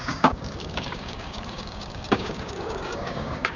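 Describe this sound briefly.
Skateboard wheels rolling on concrete, with several sharp clacks of tail pops and board landings spread through.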